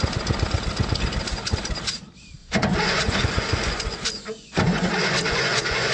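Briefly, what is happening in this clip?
Ride-on mower engine being cranked by its electric starter in three bursts with short breaks between them, without catching. The engine had been full of water and its carburettor fouled, and the starter is running off a jump-starter booster that is going flat.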